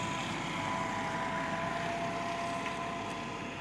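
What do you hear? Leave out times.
Farm tractor engine running steadily as it drags a plank leveller (suhaga) over dry ploughed soil.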